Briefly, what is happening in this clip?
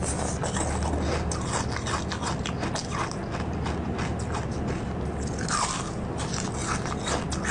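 Close-up biting and crunching of a translucent green moulded food, a steady crackling chew with a few sharper bites standing out.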